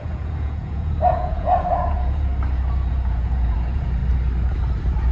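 A small dog barks twice in quick succession about a second in, over the steady low rumble of a truck engine running.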